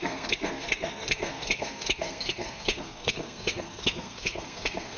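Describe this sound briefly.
Mercury stationary diesel engine running at high speed while belt-driving a water pump.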